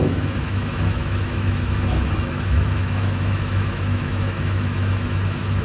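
Steady background hiss with a faint low electrical hum, without distinct events.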